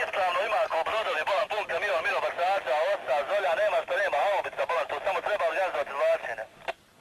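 A voice replying over a handheld military walkie-talkie for about six and a half seconds. It sounds thin and tinny, squeezed into the radio's narrow band, with clicks of static through it.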